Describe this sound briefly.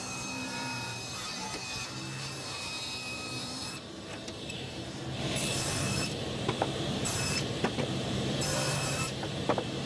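Sliding table saw running and ripping a wooden beam down to 45 × 45 mm in several passes, the cutting sound rising and easing as each pass is fed through.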